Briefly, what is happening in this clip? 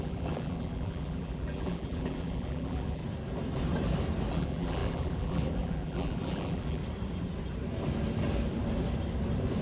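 Long freight train of empty trash container cars rolling past a grade crossing, a steady rumble of wheels on rail with some clickety-clack, heard from inside a car.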